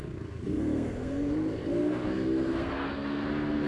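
Pit bike engine running under throttle while being ridden on a dirt track. Its pitch dips briefly at the start, picks up again about a second in, then holds fairly steady as the bike climbs.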